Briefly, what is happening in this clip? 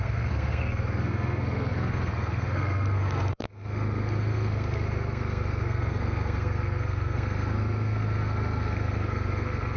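Off-road vehicle engine running steadily under way, a low, even drone heard from on board the vehicle.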